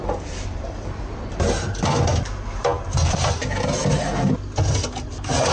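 Clear plastic fridge organizer bins being slid and set in place on a refrigerator shelf: irregular plastic scrapes and knocks, starting about one and a half seconds in.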